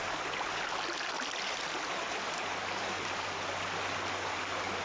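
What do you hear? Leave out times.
Shallow, rocky mountain stream flowing steadily.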